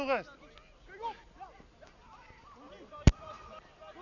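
A man's voice says a word at the start, then faint voices continue underneath. About three seconds in there is a single sharp click.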